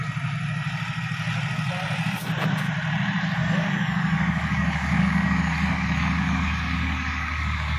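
Sonalika DI-50 RX tractor's diesel engine running steadily as it works the field pulling a tillage implement, growing a little louder a few seconds in.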